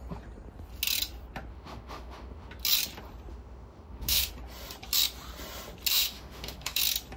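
Light rasping of a BMW N47 four-cylinder diesel's piston rings scraping along the cylinder bores as the crankshaft is turned by hand, in short strokes roughly once a second. The engine has stood unrun for about a month and a half, so the bores have only external lubrication and no oil from the pump.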